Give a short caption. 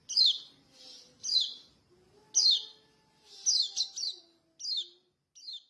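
Fledgling yellow white-eyes (kecial kuning) calling for their parents.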